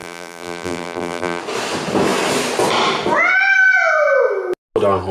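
Cardboard box and packing rustling as a toddler opens it, then a small child's long, loud squeal about three and a half seconds in that rises briefly and then slides down in pitch, cut off abruptly.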